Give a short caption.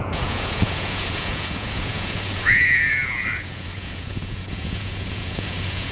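X-15 rocket plane's landing skids and nosewheel touching down and sliding across a dry lakebed.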